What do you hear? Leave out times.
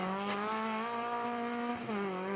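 Renault Clio rally car's engine revving hard through a hairpin.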